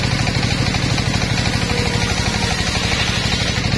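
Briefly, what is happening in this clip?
Engine-driven portable circular sawmill running steadily while its blade rips boards from a log: a continuous engine drone with the saw's cutting noise over it.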